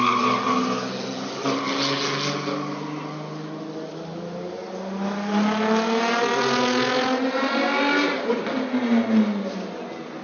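A race car's engine driven hard, its pitch climbing steadily from about halfway through, then dropping away near the end.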